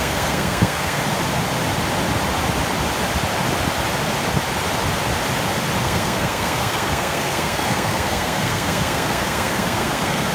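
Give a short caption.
Whitewater river rapids rushing over rocks: a steady, unbroken noise of churning water.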